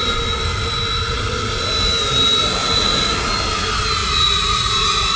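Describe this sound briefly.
Eachine E129 micro RC helicopter flying.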